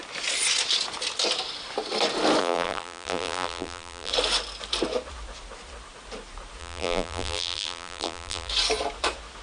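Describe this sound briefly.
Wooden boards knocking and scraping as they are set down, shifted and measured, with scattered light clicks and rubs at irregular intervals.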